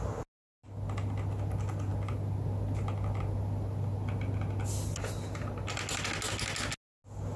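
Keys of an HP GK100 mechanical keyboard with Outemu Black linear switches being pressed, faintly at first, then a quick flurry of key clacks about four and a half to six and a half seconds in.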